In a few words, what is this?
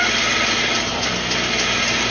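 metal lathe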